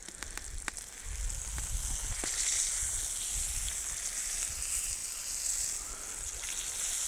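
Flour-dredged crucian carp sizzling in hot oil as they are laid into a cast-iron sadj pan. The sizzle builds about one and a half seconds in and then holds steady.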